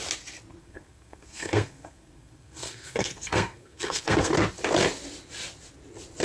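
VHS tapes in their sleeves and cases being handled: a series of short rustles, scrapes and knocks, bunched into clusters and strongest near the end.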